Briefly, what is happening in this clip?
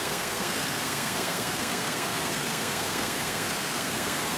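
Steady rushing hiss of falling water from a waterfall's cascades, loud and unchanging.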